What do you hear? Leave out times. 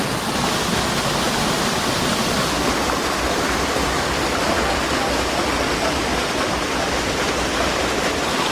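Steady rush of a canyon stream's water flowing over rocks into a pool.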